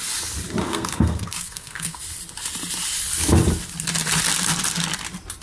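Sugar pouring from a plastic bag into a glass jar of cornelian cherries: a steady hiss of granules over crinkling plastic, with one louder knock about three and a half seconds in.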